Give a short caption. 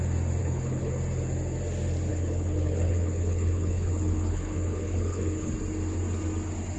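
Insects trilling in a steady, unbroken high-pitched chorus over a low rumble.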